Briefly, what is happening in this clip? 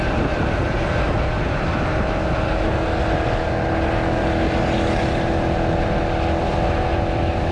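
Italika D125 125cc mini scooter running at cruising speed under a steady low rush of wind and road noise.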